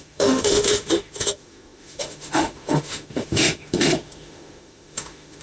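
Irregular small clicks and knocks, densest about half a second in and again in the middle: kitchen handling sounds of a knife and plastic plate while a tomato is cut.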